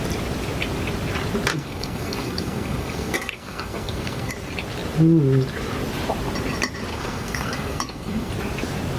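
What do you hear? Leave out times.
Close-miked eating: metal forks clinking and scraping on plates as spaghetti is twirled and eaten, in scattered short clicks over a steady hiss.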